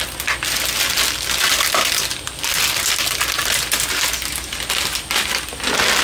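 Clear plastic packaging crinkling as small plastic bags are handled, in irregular crackles that are louder about one and a half seconds in and near the end.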